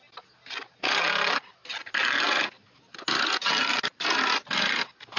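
Cordless drill/driver driving screws through a 2x4 into a plywood cabinet bottom, in a series of short bursts of about half a second each.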